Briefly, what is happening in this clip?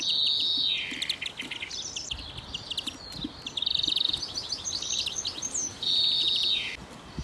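Finches singing almost without pause: quick high twittering phrases and buzzy trills, one after another.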